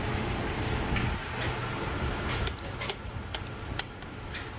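Steel chopsticks clicking and scraping against a metal bowl of cold noodles as they are stirred, over a steady low rumble of room noise.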